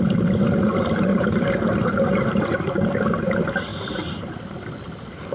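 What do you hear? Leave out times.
A scuba diver breathing through a regulator underwater. Long bubbling exhalations alternate with short hissing inhalations.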